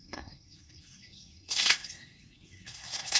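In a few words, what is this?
pouring water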